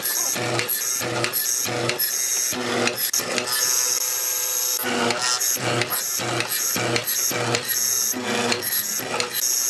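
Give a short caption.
Hollow chisel mortiser running, its square chisel and auger plunging into a wooden board to cut mortises.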